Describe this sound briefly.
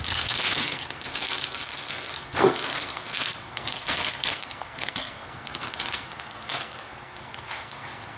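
Clear plastic bags holding model-kit sprue runners crinkling and rustling as they are handled and stacked.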